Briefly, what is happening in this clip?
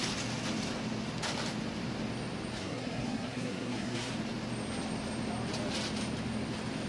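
A steady low machine hum, with scattered short clinks and scrapes of a metal scoop against a large steel rice tray as rice is scooped into paper bags.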